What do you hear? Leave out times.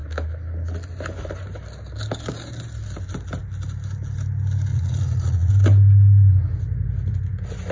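Cardboard blind box being torn and prised open by hand.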